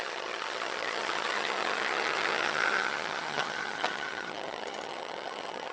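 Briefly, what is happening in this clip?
A diesel railcar approaching and running past on narrow-gauge track.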